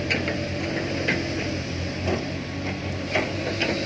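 Diesel engines of heavy earthmoving machinery running steadily, with a few scattered sharp clinks and knocks, the loudest a little over three seconds in.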